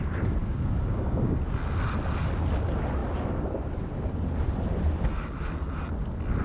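Wind buffeting the microphone over water sloshing against a boat hull, with brief brighter hissing stretches about two seconds in and again near the end.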